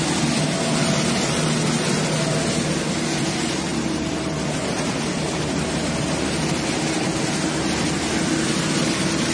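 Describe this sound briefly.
Combine harvester running steadily while cutting paddy, heard from the driver's seat: a loud, even drone of engine and threshing machinery.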